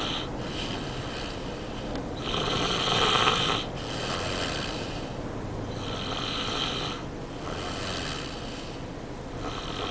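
A sleeping young boy snoring: a series of noisy snoring breaths every two seconds or so, the loudest about three and a half seconds in.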